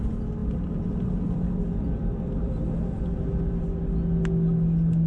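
Airbus A320 heard from inside the cabin while taxiing: the jet engines run at low thrust as a steady low rumble with a hum, growing a little louder about four seconds in.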